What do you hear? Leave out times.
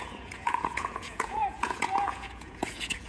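Long pickleball rally.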